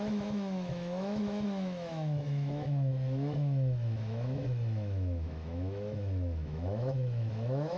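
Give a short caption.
Alfa Romeo MiTo's engine revved over and over while the car stands still.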